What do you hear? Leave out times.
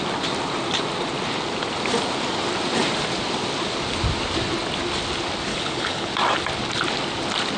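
Beef and green peppers sizzling steadily in a large metal pan.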